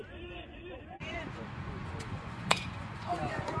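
A single sharp crack of a bat hitting a baseball about two and a half seconds in, with spectators' voices before and after it, rising toward the end.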